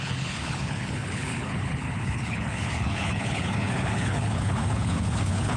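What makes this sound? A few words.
freight train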